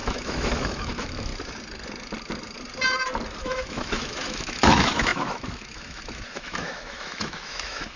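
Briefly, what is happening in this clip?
2021 Giant Reign Advanced Pro 29 full-suspension mountain bike rolling over sandstone slickrock: uneven tyre noise on rock with clicks and rattles from the bike.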